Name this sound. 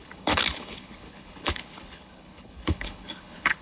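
hoe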